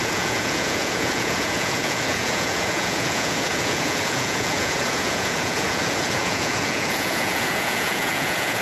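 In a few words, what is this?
stream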